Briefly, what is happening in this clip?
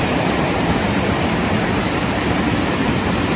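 Lionel O gauge toy trains running on metal three-rail track.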